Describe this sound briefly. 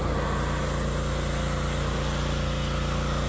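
Pressure washer running steadily, with the hiss of its high-pressure spray striking the car's side panels and lower body.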